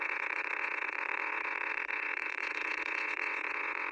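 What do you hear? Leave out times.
Shortwave signal on 15730 kHz heard through a receiver in USB mode: a steady, rough noise-like buzz filling the narrow audio passband, with faint steady tones underneath.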